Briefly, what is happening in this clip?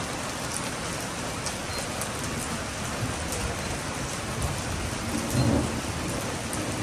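Steady rain falling on a wooden deck.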